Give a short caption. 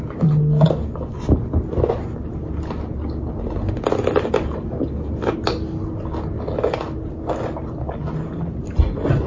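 Chewing and biting into raw jalapeño peppers stuffed with cream cheese and Blue Heat Takis rolled tortilla chips, with many short crisp crunches scattered throughout.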